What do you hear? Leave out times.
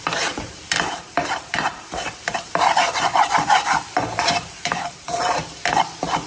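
Eggs being scrambled in a frying pan: a steady sizzle with a spatula scraping and tapping against the pan in quick, uneven strokes.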